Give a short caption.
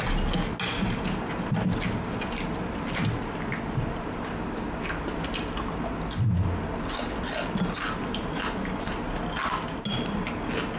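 Eating sounds: chewing of fried rice and fish.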